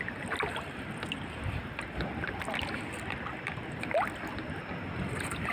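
Shallow water sloshing and splashing around feet wading over a rocky shore, with scattered small clicks and knocks. There is a short rising chirp about three and a half seconds in.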